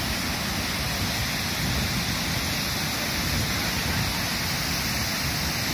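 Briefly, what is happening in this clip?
River water pouring over a long, low concrete weir in high flow and churning into white water below it: a steady, even rush.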